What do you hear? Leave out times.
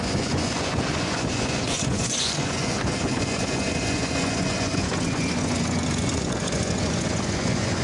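Harley-Davidson V-twin motorcycle engines running at highway cruising speed, heard from on board one of the bikes, with wind buffeting the microphone.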